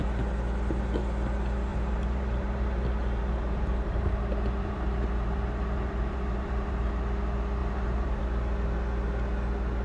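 Steady hum of RV rooftop air conditioners running, a low even drone.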